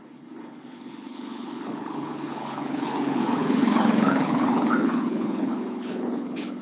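Engine of a passing vehicle: a steady hum that swells from about a second in to a peak around the middle, then fades away near the end.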